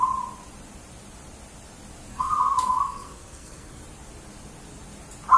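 Zebra dove (perkutut) cooing in its high, shrill 'menjerit' style: two short coos, then near the end a louder, rapidly pulsing coo begins.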